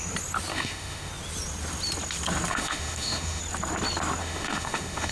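Footsteps on loose stones: scattered knocks and scrapes of rocks underfoot walking down a rocky slope, the loudest a pair of knocks about two and a half seconds in. Behind them an insect trills steadily on one high note, and a bird chirps now and then.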